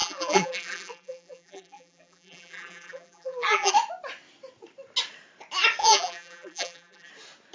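Baby laughing in high-pitched peals, with three main bursts and quieter giggles between.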